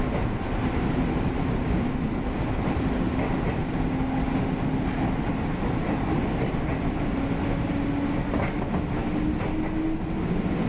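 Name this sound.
train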